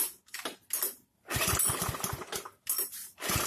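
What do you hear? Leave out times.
Einhell petrol lawn mower being pull-started: a few light clicks.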